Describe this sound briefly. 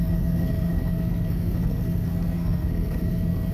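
Helicopter in flight heard from inside the cabin: a loud, steady drone of engine and rotors with a constant low hum and a fainter higher tone over it.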